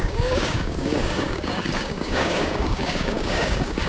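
Footsteps in packed snow, one to two a second, with wind rumbling on the microphone.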